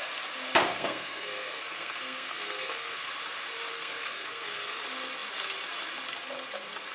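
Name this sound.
frying food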